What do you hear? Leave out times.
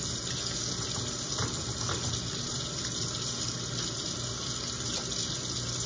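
Kitchen tap running steadily into a sink while hands are washed.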